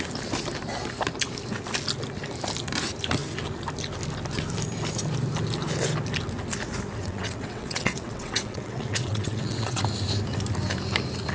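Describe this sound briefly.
Close-miked chewing and wet mouth sounds of people eating rice and mutton curry by hand: a steady run of small irregular clicks and smacks.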